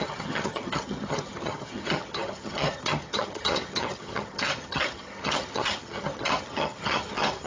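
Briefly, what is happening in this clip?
Hand tools working on the metal parts of a car's rear suspension while a trailing arm is taken off.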